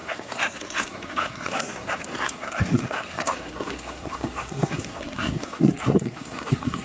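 Footsteps of a person walking a leashed bulldog along a paved trail: a quick, steady run of light clicks and scuffs, with a few dull low thumps about two and a half, four and a half and five and a half seconds in.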